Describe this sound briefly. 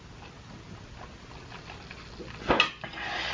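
A person eating close to the microphone: chewing and wet mouth noises, with a few sharp clicks of a fork against a dish. A steady low hum runs underneath.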